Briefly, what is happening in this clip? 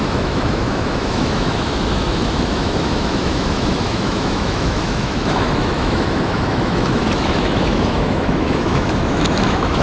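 River water running steadily over a shallow gravel riffle, with wind buffeting the microphone.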